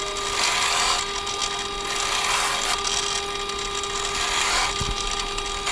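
Benchtop drill press running with a steady hum, a countersink bit cutting briefly into plywood hole after hole, a short cut every second or two, countersinking the holes so their edges won't chip.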